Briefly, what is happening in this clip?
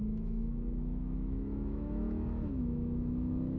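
BMW E90 M3's 4.0-litre V8 breathing through a full Active Autowerks exhaust (high-flow cats, X-pipe and rear section), heard from inside the cabin as the car accelerates through the gears.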